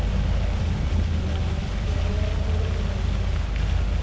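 Wind buffeting an action camera's microphone, a heavy unsteady low rumble, with faint distant voices underneath from about one and a half seconds in.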